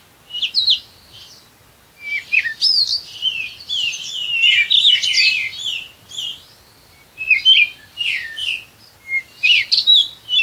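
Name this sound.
bird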